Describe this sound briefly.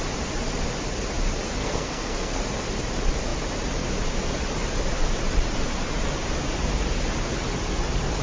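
Waterfall: water pouring over rock ledges and churning into white water below, a loud, steady rush that never breaks.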